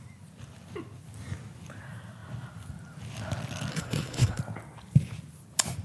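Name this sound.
orange peel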